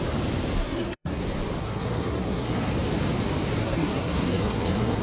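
Ocean surf breaking and washing over shoreline rocks, a loud, steady rush of water. The sound cuts out for an instant about a second in.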